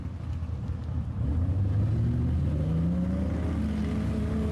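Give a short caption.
SUV engine revving hard as it drives through a water-filled mud pit, its pitch climbing and falling several times with the throttle.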